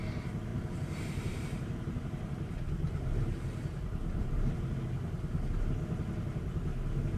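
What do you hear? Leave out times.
2007 Ford Falcon BF Mk II ute's engine running with its accessory drive belt removed, heard inside the cabin as a steady low rumble with a continual thudding down in the passenger-side wheel well. The thud persists without the belt, so the belt-driven power steering pump is not the cause; the owner suspects a gearbox or engine mount letting something shake against the firewall.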